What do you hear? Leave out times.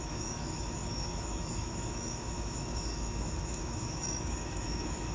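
A steady, high-pitched chorus of night-singing insects, a continuous trill with a regular pulse running through it.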